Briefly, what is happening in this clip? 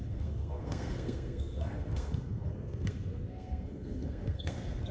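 Badminton rally.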